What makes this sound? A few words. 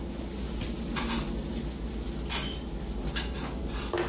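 clicks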